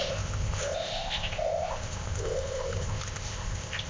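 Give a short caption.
An animal's faint short calls, about seven of them, each rising and falling in pitch like a mew or whine, over a steady low rumble.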